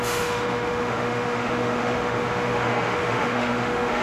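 Steady rumble of a New York City subway train approaching along elevated tracks, with a constant hum under it and a brief hiss about a third of a second in.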